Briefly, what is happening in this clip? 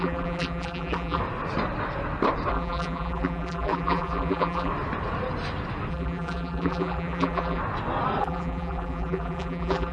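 Doubles tennis rally on a hard court: sharp racket strikes and ball bounces at irregular intervals, with players' voices in between, inside an air-supported tennis dome.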